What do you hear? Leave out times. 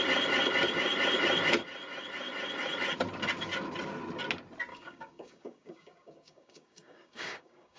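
Bench drill running and its bit squealing as it bores through a metal brush-plate piece from a DC motor.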